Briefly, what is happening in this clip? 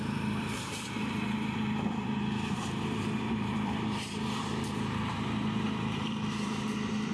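Portable concrete mixer's small gasoline engine running steadily at one speed, turning the drum. Occasional rattles and knocks come as buckets of gravel and sand are tipped into the drum.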